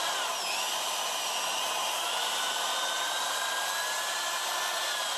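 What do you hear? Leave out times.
Cordless power drill boring into a bamboo knife handle, the motor's whine wavering in pitch as the bit bites into the wood.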